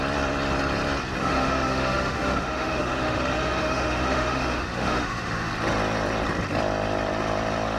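Motorized bicycle's small two-stroke kit engine running under way, its note rising and falling a little with the throttle, with short dips about one, four and a half and six and a half seconds in.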